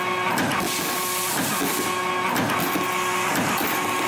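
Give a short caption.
YHM CF-330 CNC spring coiling machine forming 3.2 mm wire into compression springs. Its servo-driven feed and coiling motors whine in a steady repeating cycle with clicks through it, at a rate of about 60 springs a minute.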